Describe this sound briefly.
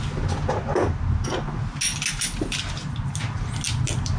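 A hand ratchet clicking as the locating screw of a plastic car airbox is driven in.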